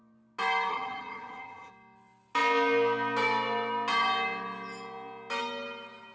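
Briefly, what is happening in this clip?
Eight-bell church ring in B-flat, cast by Fratelli Barigozzi of Milan in 1894, playing a solemn 'concerto': single bell strokes of different pitches, one or two at a time, each left to ring and fade.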